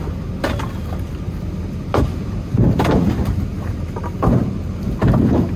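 Split firewood knocking and clattering as pieces are dropped and stacked onto a woodpile: about eight sharp wooden knocks at irregular intervals, over a steady low rumble.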